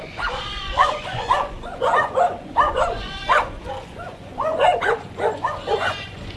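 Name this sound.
dog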